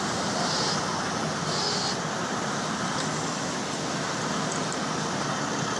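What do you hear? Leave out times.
Heavy diesel truck engines running steadily while a heavy wrecker's boom pulls a jackknifed semi-trailer back onto the road.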